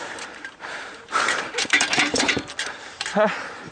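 A close exchange in gladiator sparring: a rapid flurry of knocks and clatter from weapons, shields and armour about one and a half seconds in, with voices mixed in. A short shout follows near the end.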